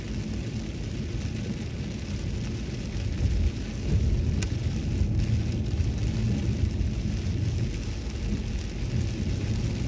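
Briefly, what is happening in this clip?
Toyota Celsior driving on a rain-soaked road, heard from inside the cabin: a steady low road rumble under the hiss of tyres on wet asphalt and rain on the car.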